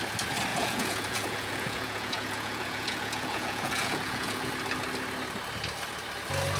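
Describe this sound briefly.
Diesel earthmoving machinery working, its engine running under a dense, noisy clatter with many knocks.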